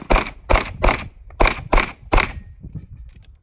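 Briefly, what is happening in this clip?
Rapid fire from an Open-division competition pistol.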